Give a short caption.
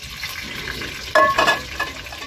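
Chicken pieces frying in oil in a pot over a wood fire, a steady sizzling hiss.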